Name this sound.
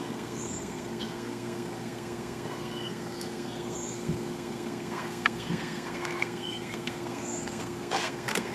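bird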